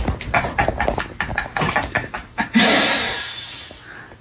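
Quick irregular small clicks and taps as a table lamp's socket and base are handled, then a long breathy sigh about three seconds in that fades away.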